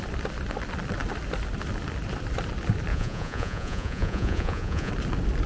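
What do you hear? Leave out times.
Steady light rain falling on wet paving, with many small drop ticks, over a low steady rumble.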